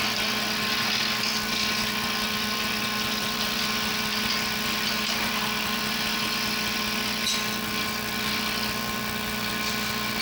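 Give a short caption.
A steady machine hum with several held tones, from running equipment.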